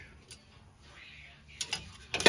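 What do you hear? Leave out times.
Metal clinking and rattling as a chain puller is worked on the front axle shaft to pull it back out.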